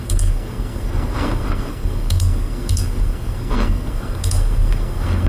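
About six separate clicks from a computer mouse and keyboard, roughly a second apart, each with a soft low thump.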